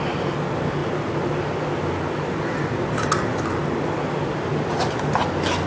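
Eggs being cracked open over a bowl of spice marinade: a few faint light clicks of eggshell over a steady low room hiss.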